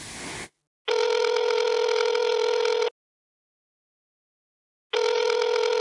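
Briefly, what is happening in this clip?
Telephone ringback tone of an outgoing call.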